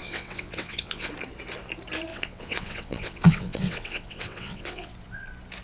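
Close-miked chewing of food, with scattered small clicks of a knife and fork and one sharper knock about halfway through.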